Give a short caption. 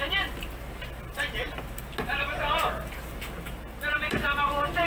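A few sharp clinks of a utensil against a plate while eating.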